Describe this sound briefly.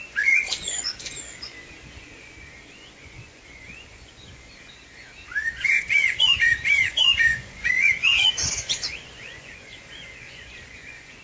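Common blackbird singing.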